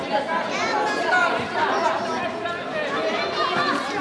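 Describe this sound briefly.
Spectators' overlapping chatter and calls, adults' and children's voices mixed, with no single clear speaker.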